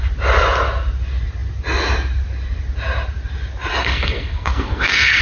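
Heavy breathing after a hard effort, long breaths about one a second and a half. Near the end a speed jump rope starts slapping the floor in a fast, even rhythm for double-unders, louder than the breathing.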